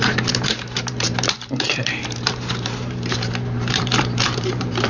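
Hard plastic clicking and rattling as a GoPro Hero3 camera in its clear waterproof housing is handled and worked loose from its plastic packaging mount: irregular light clicks and knocks, over a steady low hum.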